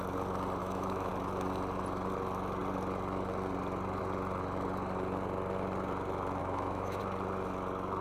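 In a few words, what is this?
lawn mower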